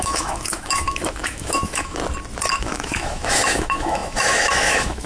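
Chopsticks clicking and scraping against a ceramic rice bowl as rice is shoveled into the mouth, a quick run of clinks, some ringing briefly, with eating noises in between.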